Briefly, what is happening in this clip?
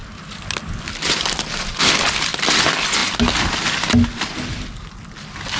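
Footsteps crunching through dry dead brush, with scattered wooden knocks and clicks as a log is worked off a log pile.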